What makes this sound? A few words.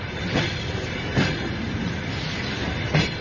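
train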